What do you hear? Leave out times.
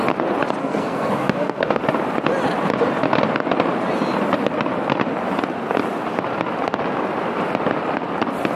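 Aerial firework shells bursting in quick succession: many sharp cracks over a steady, dense crackle.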